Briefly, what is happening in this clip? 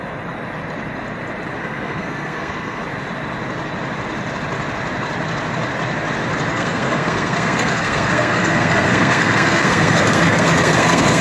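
A Class 50 diesel locomotive, with its English Electric 16CSVT V16 engine, passes running light.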